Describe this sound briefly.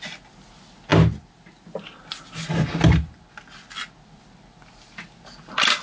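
Scattered clicks, clacks and short rattles as a 3D-printed PLA airsoft pistol conversion housing and the pistol's slide are handled and taken apart, with a few sharp clacks standing out.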